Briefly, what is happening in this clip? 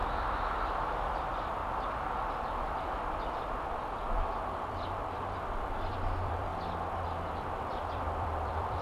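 Outdoor evening ambience: faint, scattered bird chirps over a steady distant hum.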